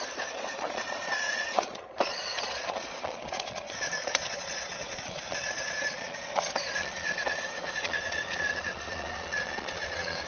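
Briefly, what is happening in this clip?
Small electric motor of a ride-on toy scooter, whirring with a steady, slightly wavering whine as it drives along.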